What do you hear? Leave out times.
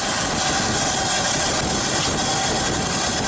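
GWR 4200 class 2-8-0 tank steam locomotive hissing steam over a steady low rumble.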